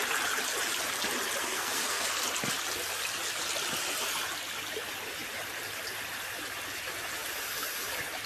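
Shallow stream running over flat rocks and stones, a steady babbling rush of water, with a single short click about two and a half seconds in.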